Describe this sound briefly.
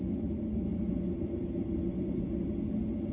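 Airliner jet engines running steadily at taxi power, heard inside the cabin as a low steady rumble with several held engine tones.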